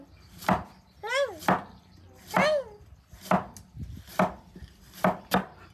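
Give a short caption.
Cleaver slicing carrots into rounds on a wooden chopping block.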